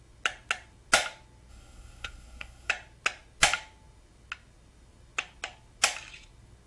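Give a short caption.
Hammer striking a punch to knock the key out of a Subaru EJ257 crankshaft: about twenty sharp metallic taps at an uneven pace, some harder than others, several ringing briefly.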